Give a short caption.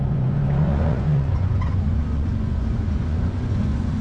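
Can-Am Maverick X3 side-by-side's three-cylinder engine running under way on a rough trail, mostly at a steady pitch.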